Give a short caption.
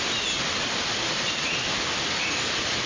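Steady rain falling on forest leaves and a wet road, an even hiss, with a bird giving short high chirps now and then.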